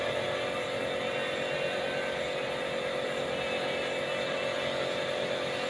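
Compressed-air spray gun hissing steadily as it sprays clear gloss melamine lacquer onto a wooden chair, with a steady hum underneath.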